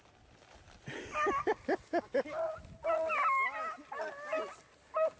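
Beagles barking and yipping. After about a second of quiet there is a quick run of short, pitched yelps, then longer drawn-out bays that overlap.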